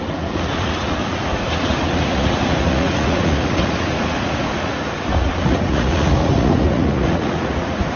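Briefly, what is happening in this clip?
Small Black Sea waves breaking and washing up the sand at the shoreline, a continuous hissing surf that swells and ebbs as each wave comes in.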